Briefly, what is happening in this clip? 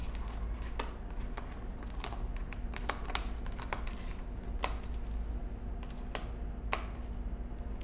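Plastic sample nail-tip holders clicking and tapping as they are picked up and snapped onto a magnetic nail chart board.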